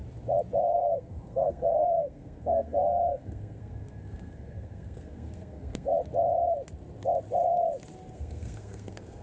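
Spotted dove cooing: five coos, each a short note followed by a longer one, three in a row, then a pause of about two and a half seconds before two more.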